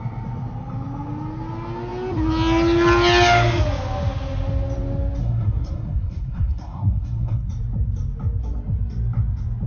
Towcester, UK - british motorcycle grand prix 2022 ... moto two ...
british motorcycle grand prix 2022 ... moto two free practice three ... dpa 4060s on t bar on tripod to zoom f6 ...
6 August 2022, ~11:00